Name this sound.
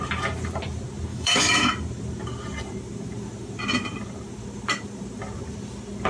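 knife chopping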